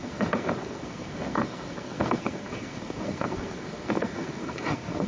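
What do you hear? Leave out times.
Kayak fin pedal drive being pedalled gently, giving faint, irregular light clicks and ticks.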